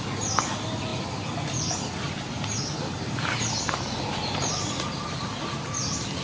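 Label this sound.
bird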